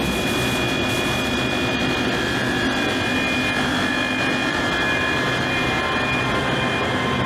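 Two coupled Class 385 electric multiple units alongside the platform, their electrical traction and auxiliary equipment giving a steady whine of several high tones over a low hum.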